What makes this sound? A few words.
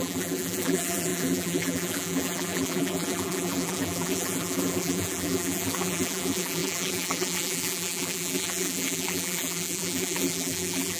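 frying fish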